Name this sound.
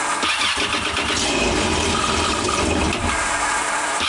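jet ski engine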